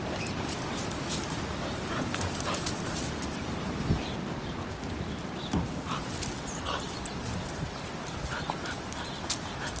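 Two dogs play-wrestling on dirt and dry leaves: scuffling, thudding paws, with a few short dog sounds now and then.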